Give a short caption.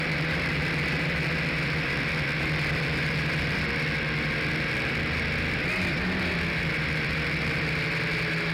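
A small radio-controlled aircraft's motor and propellers, very loud right at the onboard camera's microphone.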